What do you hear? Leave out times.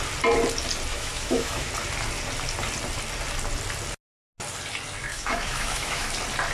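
Spring rolls (chicken lumpiang Shanghai) sizzling steadily in hot oil in a frying pan.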